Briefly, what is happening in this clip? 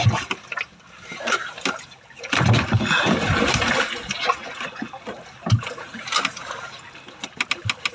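Water lapping and splashing against a small fishing boat's hull, with irregular knocks and clicks on board.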